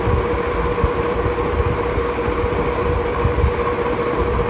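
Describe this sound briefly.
A steady low drone with a faint held tone running through it, and irregular low rumbles close to the microphone.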